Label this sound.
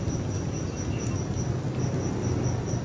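insect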